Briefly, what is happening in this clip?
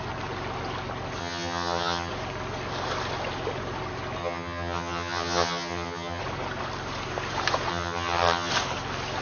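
An old wooden fishing boat's engine running with a steady low drone.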